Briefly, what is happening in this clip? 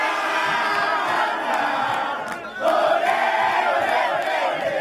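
A crowd of men and boys shouting and cheering together in celebration.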